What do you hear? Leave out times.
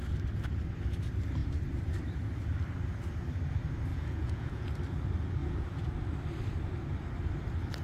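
Steady low outdoor rumble with no clear single source.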